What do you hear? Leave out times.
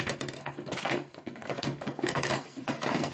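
Small objects being knocked over and tumbling, a rapid run of clattering knocks and clinks.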